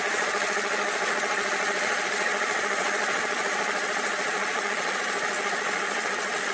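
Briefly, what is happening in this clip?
Kubota ER470 combine harvester's diesel engine running steadily close by, with its grain unloading auger swung out over a truck.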